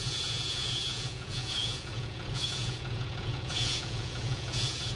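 Air hissing out of a John Deere tractor's rear tyre valve in several short bursts as the valve is pressed and released to lower the tyre pressure, over a tractor engine idling steadily.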